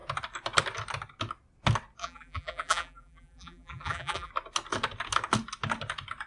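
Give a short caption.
Typing on a computer keyboard in two quick bursts of keystrokes, with a few separate clicks before and after.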